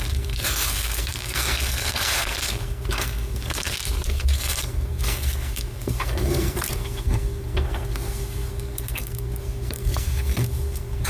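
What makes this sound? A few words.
phone disassembly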